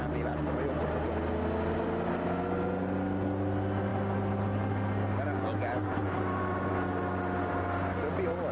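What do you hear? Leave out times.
Ford Focus WRC rally car's turbocharged four-cylinder engine heard from inside the cabin, its pitch rising and falling with throttle and gear changes at moderate speed.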